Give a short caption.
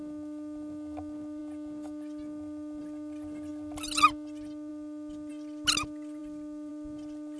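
Steady electrical hum, a constant pitched drone.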